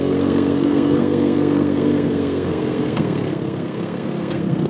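Engine of a small Twister off-road buggy running while driving, holding a steady pitch, then dropping in pitch and turning rougher about three seconds in.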